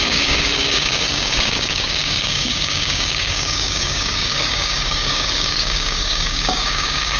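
Curry leaves and mustard seeds frying in hot oil in an aluminium pot, a steady sizzle of a spice tempering (oggarane). A single knock sounds near the end.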